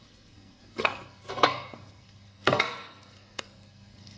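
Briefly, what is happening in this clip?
Steel pick levering at a tight oil seal seated in a Yamaha RX-King's aluminium crankcase.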